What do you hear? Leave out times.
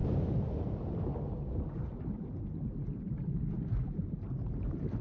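Muffled underwater ambience.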